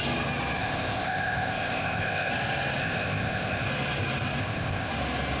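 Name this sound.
excavator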